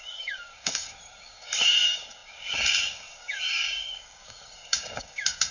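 Male superb bird of paradise calling: loud, harsh rasping calls, two of them about a second apart with a weaker one after, among thin rising and falling whistles. Near the end comes a run of sharp clicks, several a second, as he goes into his courtship display.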